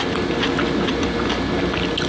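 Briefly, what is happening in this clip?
Close-miked chewing and mouth sounds of someone eating king crab meat dipped in butter: irregular small clicks and smacks over a faint steady hum.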